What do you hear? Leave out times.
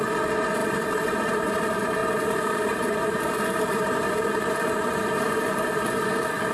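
A steady, engine-like mechanical drone with a cluster of evenly spaced held tones, running unchanged throughout.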